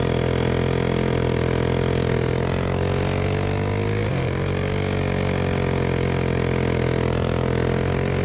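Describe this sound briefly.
Go-kart engine at racing speed on a dirt oval, heard from on board.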